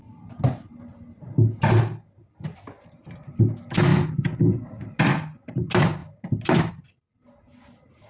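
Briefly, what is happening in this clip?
Brad nailer firing brads into a plywood subwoofer enclosure.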